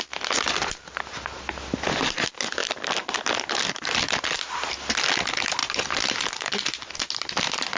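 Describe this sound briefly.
Crinkly plastic toy packaging bag rustling and crackling in quick irregular strokes as it is handled and opened.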